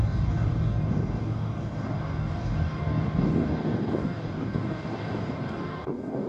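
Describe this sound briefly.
Freight train led by a BNSF SD70MAC and Norfolk Southern diesel locomotives pulling away, with loaded coal cars rolling behind.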